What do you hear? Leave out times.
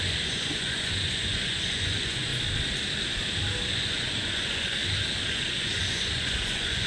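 Steady night-time chorus of insects, a continuous high-pitched drone that never lets up, with a few faint clicks.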